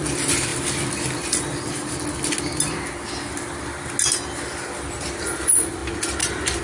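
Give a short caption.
A steel spoon clinking and scraping against a stainless-steel bowl, and crisp sev (omapodi) rustling and crunching as batter is pressed into it by hand.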